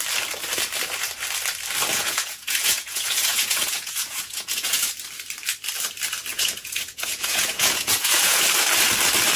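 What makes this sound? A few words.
wrapping paper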